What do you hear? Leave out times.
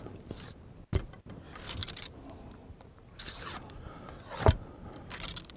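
Wooden ramrod sliding and scraping in the bore of a muzzleloading double-barrel shotgun as a cork wad is pushed down onto the load: several short scraping strokes.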